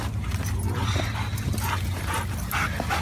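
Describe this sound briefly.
Dogs playing together, giving short, faint vocal sounds.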